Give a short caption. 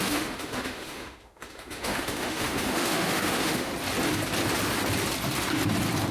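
Clear plastic bags crinkling and rustling as they are handled and pulled open.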